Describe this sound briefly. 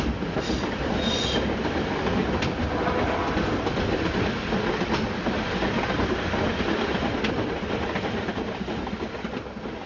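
Metre-gauge train running along the track with a steady rumble, its wheels clicking now and then over the rails.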